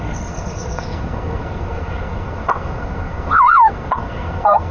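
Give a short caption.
Wild turkeys calling.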